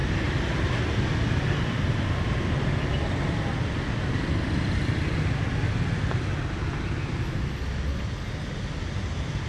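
Steady street traffic noise: a continuous low rumble of passing vehicles with an even hiss over it.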